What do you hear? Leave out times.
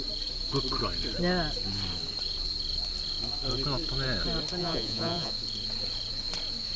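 Crickets chirping in a steady high trill.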